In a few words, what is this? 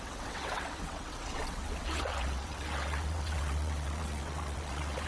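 lapping waves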